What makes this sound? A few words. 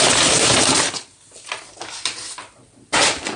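packing paper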